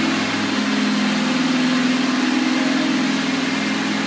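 Lamborghini Gallardo V10 engine held steadily at about 2500 rpm for the emissions-test reading.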